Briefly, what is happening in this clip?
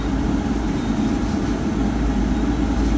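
Steady low background rumble, with a few faint soft rustles from handling a crocheted piece and yarn.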